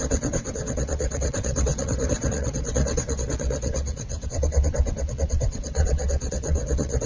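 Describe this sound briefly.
Coloured pencil scratching on paper as it shades, with a few brief pauses.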